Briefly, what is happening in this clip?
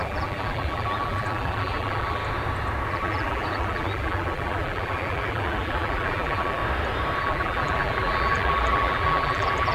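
Airbus A330 airliner's jet engines running at low power as it rolls out after landing and taxis off the runway.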